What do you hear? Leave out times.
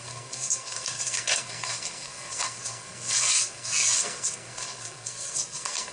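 Small paintbrush brushing and scraping along the edges of a painted MDF wooden frame, in short irregular swishes with light clicks and taps as the frame is turned in the hands.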